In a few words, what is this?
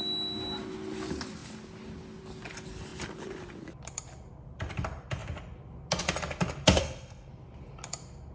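clicks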